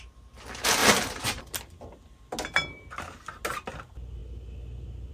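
Food containers being handled on a pantry shelf: a rustle about half a second in, then a few light clinks and knocks of jars and boxes being moved. A low steady hum comes in after the middle.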